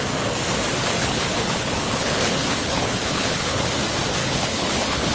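Small waterfall on a mountain brook, whitewater pouring over rock ledges into a pool: a steady, unbroken rush of water.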